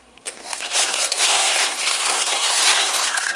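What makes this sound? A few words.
paper crinkling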